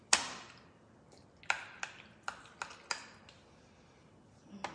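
A spoon knocking and clinking against a glass jar of thick sauce: one sharp knock, then five quick light taps over about a second and a half, with a few faint clicks near the end.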